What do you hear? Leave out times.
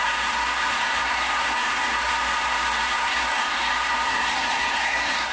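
Electric heat gun running steadily, a blowing hiss with a steady motor whine, as it shrinks heat-shrink tubing over crimped wire connectors.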